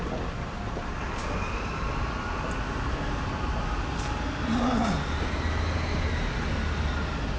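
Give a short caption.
Steady traffic noise from passing road vehicles.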